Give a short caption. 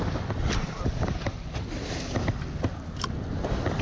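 Wind buffeting the microphone and choppy water splashing around a small boat, with scattered short sharp clicks and knocks.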